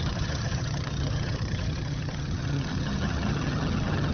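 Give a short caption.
Briggs & Stratton LO206 single-cylinder four-stroke kart engine running hard at racing speed, heard onboard from the kart itself, with a steady loud drone.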